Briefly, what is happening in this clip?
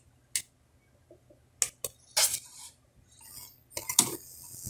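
Scattered faint clicks and knocks, some in quick pairs.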